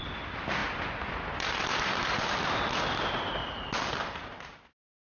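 Fireworks going off: four sharp bangs over steady crackling, with a whistle gliding slowly down in pitch. The sound cuts off suddenly about four and a half seconds in.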